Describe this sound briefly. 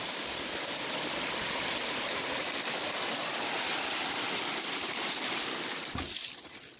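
Hail and heavy rain pelting down in a windy storm: a dense, steady hiss with scattered sharp ticks.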